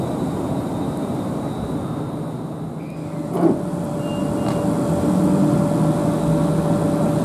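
London Northwestern Class 350 Desiro electric multiple unit at the platform: steady train noise, then a sharp click about three and a half seconds in, after which a steady electrical hum with a held tone continues from the standing unit.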